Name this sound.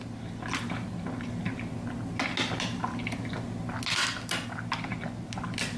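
plastic bottle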